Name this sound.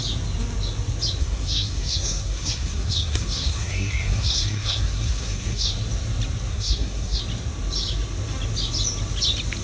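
bird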